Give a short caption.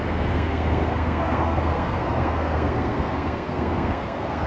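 EMD G-16 diesel-electric locomotive's two-stroke V16 diesel engine running with a steady low drone, growing gradually louder over the stretch.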